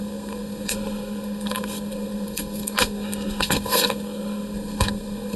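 Flush side cutters snipping component leads on a perfboard: four sharp clicks, the loudest about two and a half seconds in, with softer rustles as the board is handled between cuts. A faint steady hum runs underneath.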